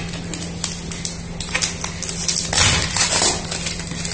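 Sealing tape being peeled off a plastic takeaway container lid, with short rips, crinkles and small plastic clicks; the loudest rips come a little under three seconds in.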